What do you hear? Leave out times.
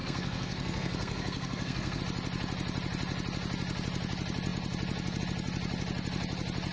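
Homemade engine-driven circular sawmill ripping a trembesi (rain tree) log: a steady engine drone under the high whine of the blade cutting wood.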